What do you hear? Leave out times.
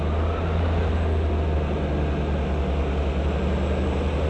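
Diesel multiple-unit train pulling in alongside the platform.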